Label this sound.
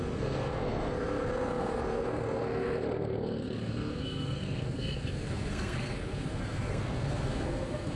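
street traffic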